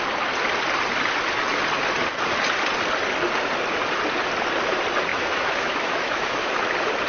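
Shallow rocky river running steadily over stones in small rapids, an even rush of water.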